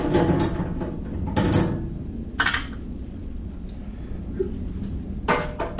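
Scattered clicks, clinks and knocks from hands working on a combat robot's metal chassis and top panel, over a steady low hum. The sharpest knocks come about two and a half seconds in and about five and a half seconds in.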